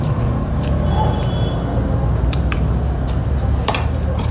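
A metal fork clicking against a plate as noodles are twirled and lifted: one sharp click about halfway through, then a quick double click near the end, over a low steady hum.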